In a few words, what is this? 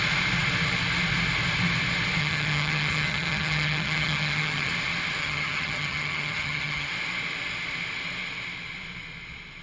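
car wash dryer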